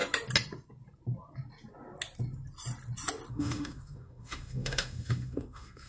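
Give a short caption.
Close-up eating sounds: a man chewing smoked mackerel and boiled potatoes.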